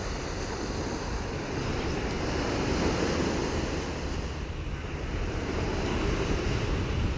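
Small waves breaking and washing up on a sandy shore, a steady rush, with wind buffeting the microphone.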